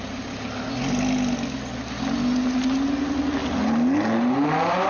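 Lamborghini Huracán's V10 engine pulling away at low revs, then revving hard as it accelerates, its note rising steeply about four seconds in.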